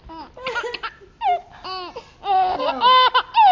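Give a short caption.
High-pitched laughter in repeated short bursts.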